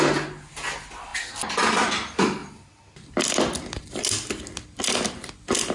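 A thump at the start, then a hand screwdriver driving a screw into a particleboard furniture panel: a string of sharp scraping clicks, about two a second, through the second half.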